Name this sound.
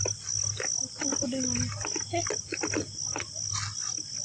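cricket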